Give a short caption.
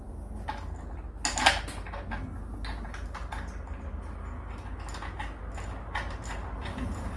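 Steel roller chain and sprockets clicking and rattling as the drive is worked by hand.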